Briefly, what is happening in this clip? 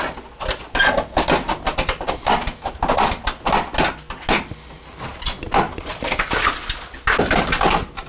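A screwdriver chipping and scraping ice off a frosted refrigerator evaporator coil: a quick, irregular run of clicks and scrapes.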